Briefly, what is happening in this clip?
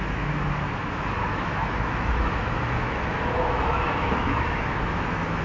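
Light road traffic on a wide city avenue: a steady rush of passing cars.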